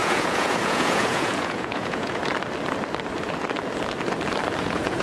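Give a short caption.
Heavy rain falling on vegetation and puddles: a dense, steady patter of drops.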